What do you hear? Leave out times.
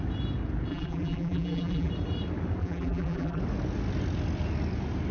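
Steady low engine drone with a rush of water and wind noise as a multi-deck river passenger launch runs past at speed.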